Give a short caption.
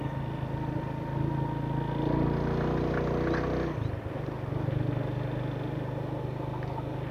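Motorcycle engine running steadily under way, heard from the rider's seat.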